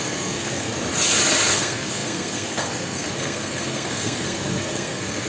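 Chicken frying with spices and tomato in a pan, a steady sizzling hiss, with a brief louder rush of noise about a second in.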